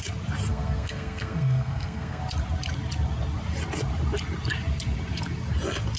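A man eating snail stew with many short, sharp mouth clicks and smacks as he chews, over a steady low rumble.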